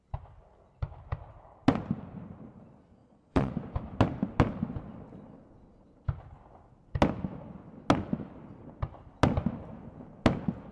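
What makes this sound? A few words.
fireworks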